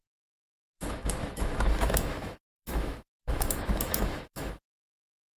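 Computer mouse clicks and keyboard taps, heard in several short stretches that cut in and out abruptly.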